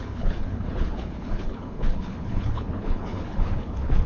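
Footsteps on a pavement at a walking pace, about two steps a second, over a low wind rumble on the microphone.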